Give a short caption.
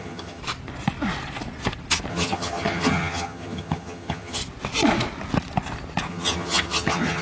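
Footsteps and scattered sharp knocks and taps of play during a rushball rally.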